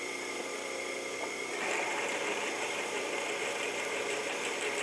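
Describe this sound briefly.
Benchtop mill-drill running and drilling a clearance hole through a steel plate.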